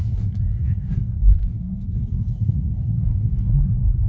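Low steady rumble of road and tyre noise inside the cabin of a moving Tesla Model 3 Performance electric car. There is a louder bump about one and a half seconds in, and faint clicks and rattles now and then.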